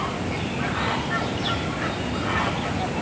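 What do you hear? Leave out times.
A flock of flamingos honking: many short calls, some overlapping, over a steady background noise.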